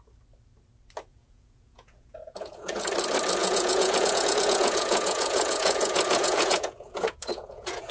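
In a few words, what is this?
sewing machine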